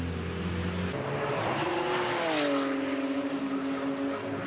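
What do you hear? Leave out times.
Race cars driving past one after another at speed, their engines revving and falling in pitch as each goes by. A low, steady engine note from a slow-rolling car comes first.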